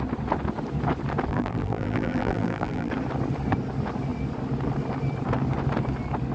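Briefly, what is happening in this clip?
RIB speedboat's engine running steadily at speed under heavy wind buffeting on the microphone, with frequent short gusts and knocks throughout.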